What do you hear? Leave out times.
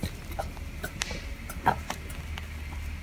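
Scattered small clicks and ticks from a dilute blue Pacific parrotlet preening its back and injured wing and shifting on a towel.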